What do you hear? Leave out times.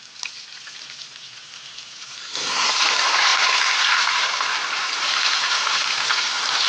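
Whole fish frying in hot oil in a pan.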